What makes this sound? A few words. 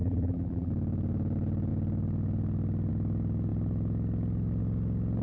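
motorcycle engine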